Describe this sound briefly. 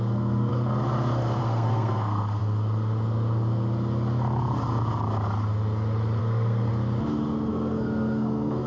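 An engine running steadily at a constant speed.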